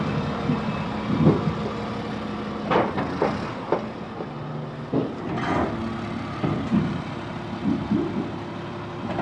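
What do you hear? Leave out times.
1999 Crane Carrier garbage truck with an Impac CSL side-loader body: its engine runs steadily while the automated side arm works a container.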